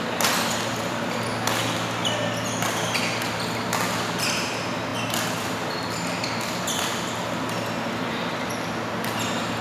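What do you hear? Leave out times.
Badminton rallies: irregular sharp racket strikes on the shuttlecock, over a steady low hum.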